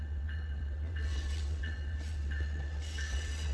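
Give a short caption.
Long Island Rail Road diesel push-pull train approaching and passing close by, with a steady low rumble.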